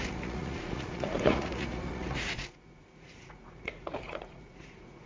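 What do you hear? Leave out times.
Metal ladle scooping thick con carne of mince and kidney beans out of a slow cooker pot: faint scrapes and soft squelches over quiet room noise.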